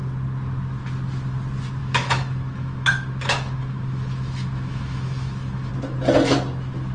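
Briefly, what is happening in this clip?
Kitchen knife and a rockfish being handled on a wooden cutting board at a steel sink during gutting: scattered knocks, scrapes and clinks.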